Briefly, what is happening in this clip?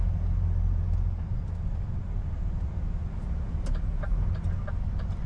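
Lorry's diesel engine running steadily, heard from inside the cab while driving.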